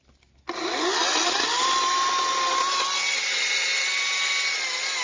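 Ryobi 40V brushless 14-inch cordless battery chainsaw starting up about half a second in, its electric whine rising quickly to a steady high pitch, running at full speed, then winding down with falling pitch near the end as the trigger is let go.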